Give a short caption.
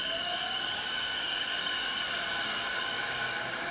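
JR East E233 series motor car's VVVF inverter and traction motors pulling away from a station stop.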